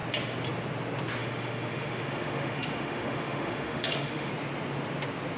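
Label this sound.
metal tools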